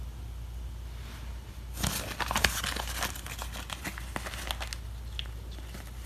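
Cloth rustling and crinkling as a kitten shifts around inside a cotton pillowcase, in a burst of crackles about two seconds in and another near the end.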